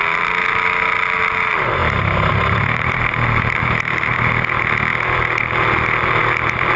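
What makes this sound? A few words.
model airplane engine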